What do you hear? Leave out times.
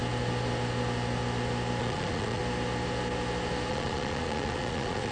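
Steady electrical mains hum with an even background hiss on an old videotape soundtrack, unchanging throughout.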